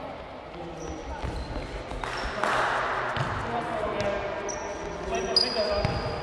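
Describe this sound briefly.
Indoor futsal play in an echoing sports hall.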